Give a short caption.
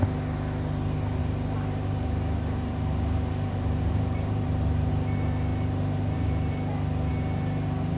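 Alexander Dennis Enviro200 bus's diesel engine and transmission heard from inside the passenger saloon.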